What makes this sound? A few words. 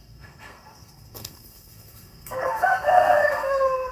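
rooster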